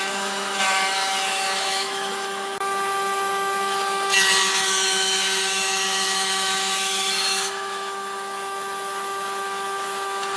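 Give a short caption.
Wood planer running with a steady machine whine while timber is fed through.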